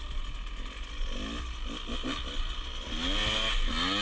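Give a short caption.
Dirt bike engine revving as it is ridden. The pitch climbs and drops again and again as the throttle opens and closes.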